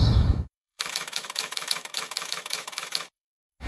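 A rapid, slightly uneven run of sharp clicks, about eight or nine a second, lasting a little over two seconds.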